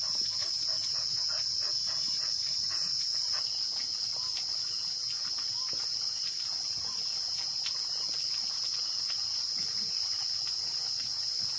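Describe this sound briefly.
Steady high-pitched drone of insects calling outdoors.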